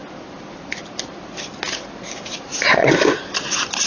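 Small scissors snipping the rounded corners off a thick playing card: a few short, crisp snips from about a second in, then a louder burst of handling noise around three seconds in.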